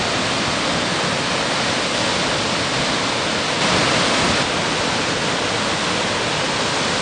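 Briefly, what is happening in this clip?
Waterfalls on the River Swale.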